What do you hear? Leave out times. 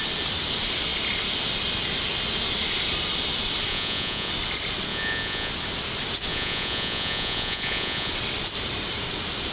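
Forest ambience: a steady, high insect drone.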